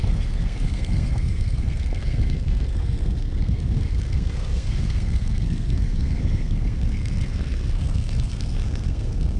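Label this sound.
boat engine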